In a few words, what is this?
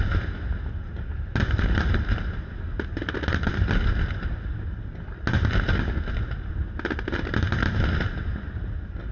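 fireworks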